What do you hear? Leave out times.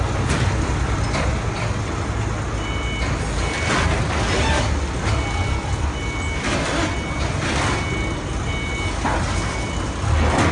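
A vehicle engine running steadily.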